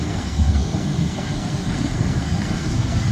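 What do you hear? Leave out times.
Blackpool Corporation double-deck electric tram No. 40 rumbling past on its rails, a steady wheel-on-rail noise.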